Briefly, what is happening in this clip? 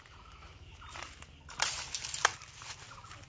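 Footsteps crunching and crackling over dry straw and bamboo litter.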